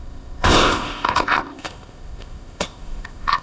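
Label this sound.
rifle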